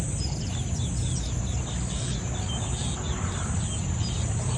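Low, gusty wind rumble on the microphone, with faint high chirps repeating several times a second and a thin steady high-pitched buzz behind it.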